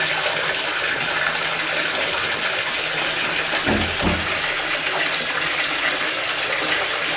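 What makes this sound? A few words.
bath tap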